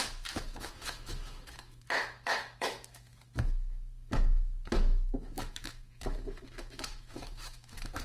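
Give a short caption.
A deck of oracle cards being shuffled by hand: irregular slaps, flicks and swishes of the cards, some with a dull thump against the table or the hands.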